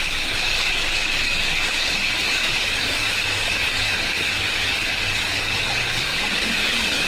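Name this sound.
river rapids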